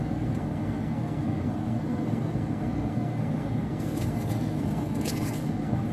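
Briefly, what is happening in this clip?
Steady electrical hum of a running kitchen appliance.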